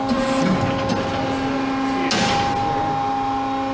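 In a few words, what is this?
hydraulic pump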